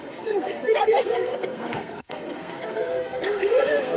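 Indistinct chatter of several people's voices, with no words clear. A single sharp click cuts in just over two seconds in.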